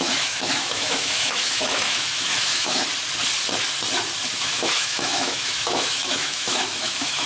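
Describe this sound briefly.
Onion-tomato masala frying in oil in a metal kadai, a steady sizzle, with a perforated metal skimmer ladle scraping and clicking against the pan as freshly added drumstick pieces are stirred in.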